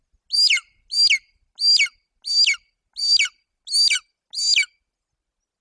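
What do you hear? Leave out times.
Golden eagle calling.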